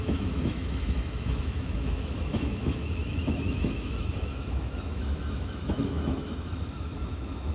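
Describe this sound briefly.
Thameslink Class 700 electric multiple unit pulling away, its traction equipment giving a UFO-like whine that slowly rises in pitch as it gathers speed.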